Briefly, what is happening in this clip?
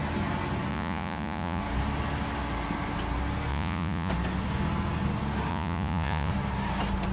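Jeep Wrangler engines running at low speed as they crawl up a rocky trail, one towing an off-road trailer.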